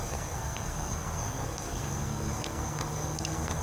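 Steady high-pitched insect trill in the background, with a few faint scattered clicks.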